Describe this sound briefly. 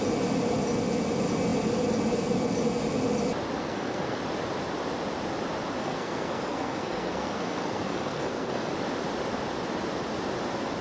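A 1700s water mill grinding maize: steady running rumble with a low hum and faint regular ticking.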